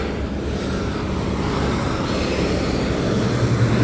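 Road traffic passing close by, a steady rumble of tyres and engines. Near the end a tanker truck's engine hum comes in and grows louder as it draws level.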